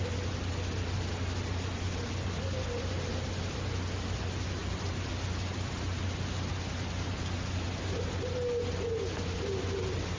Soundscapes > Nature
Two forest birds intercommunicate Dalstorp part 2
Two forest birds intercommunicate from a distance close to a motorway on a hot humid summer afternoon just outside Dalstorp Sweden. Original field-recording.
field-recording, summer, Scandinavia, dove, log-cabin, birds, spring, nature, Sweden, wilderness, backwoods, jungle, woodlands, afternoon, forest